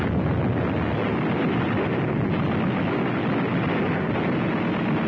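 Anti-aircraft fire and explosions running together into one continuous heavy rumble, with no separate shots standing out, on an old film soundtrack.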